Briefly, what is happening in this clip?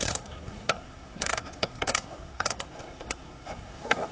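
Irregular metallic clicks and clinks of a hand tool and bolts as the bolts holding a car's dashboard trim panel are worked loose and taken out.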